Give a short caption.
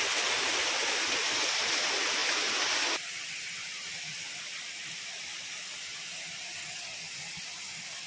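Steady rush of running water from a mountain stream or runoff channel.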